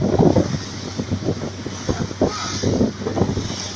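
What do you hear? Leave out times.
Motorboat engine running steadily at speed, with water rushing past the hull and wind on the microphone.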